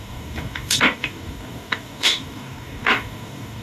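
Sharp clicks of plastic felt-tip markers being handled while colouring: a handful of them at uneven intervals, the loudest a little after two seconds and about three seconds in.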